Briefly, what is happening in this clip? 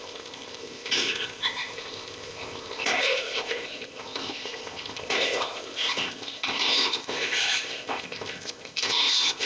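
A steel slotted ladle stirring and sloshing through watery potato and tomato curry in an aluminium pot, mixing in freshly added spice powders. The strokes are irregular.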